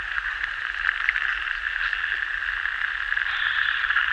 River Sventoji - underwater listening with hydrophone.